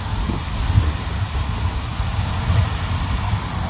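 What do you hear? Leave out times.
Insects trilling steadily in the background over a low, gusting wind rumble on the microphone.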